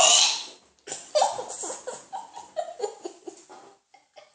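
Children laughing: a loud spluttering burst at the start, then a run of short giggles that fall in pitch and fade away.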